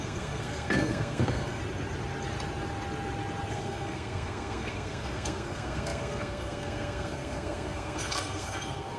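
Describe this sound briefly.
Cast truck wheel hub being set in a large lathe's four-jaw chuck.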